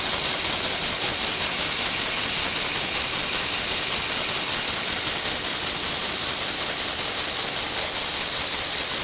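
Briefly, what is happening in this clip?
Lego Technic electric motors and plastic gears whirring steadily with a fast, fine ticking as they tilt a platform back and forth.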